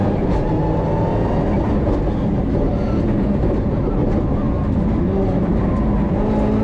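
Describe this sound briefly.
Mitsubishi Lancer Evo IX's turbocharged 2.0-litre four-cylinder engine revving hard under load.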